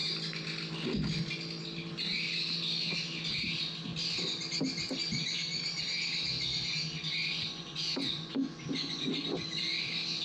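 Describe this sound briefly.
A dense, steady high-pitched chorus of insects and birds, with a few short low knocks scattered through.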